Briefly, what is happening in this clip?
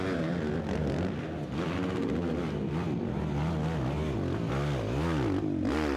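Race ATV engines revving hard under load up a steep dirt hill climb, the pitch rising and falling over and over as the throttle is worked.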